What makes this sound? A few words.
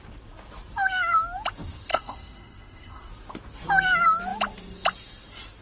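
meow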